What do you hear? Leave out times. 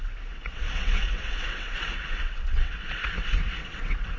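Mountain bike ridden fast down a dirt and gravel trail: wind buffeting the microphone, tyres rolling over gravel, and frequent sharp clicks and knocks from the bike over rough ground.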